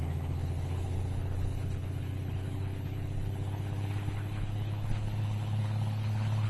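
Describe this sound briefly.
A vehicle engine running with a steady low hum.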